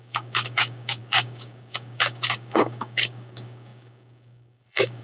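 A deck of tarot cards being shuffled by hand: a run of sharp card snaps, about two or three a second, that stops about three and a half seconds in and starts again near the end.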